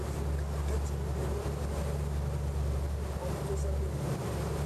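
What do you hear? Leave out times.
Motorboat engine running at a steady cruising drone, with the rush of its wake water along the hull.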